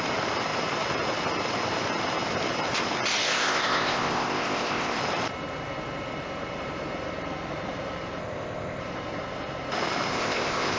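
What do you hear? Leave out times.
Royal Navy Wildcat HMA.2 helicopter running, with several steady high whining tones.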